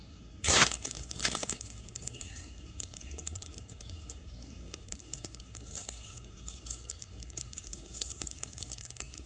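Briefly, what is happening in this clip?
A fluffy plant-fibre tinder bundle being lit.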